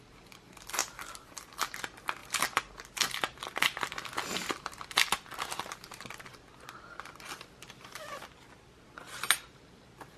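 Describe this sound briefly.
A small paper packet being torn open and its contents pulled out.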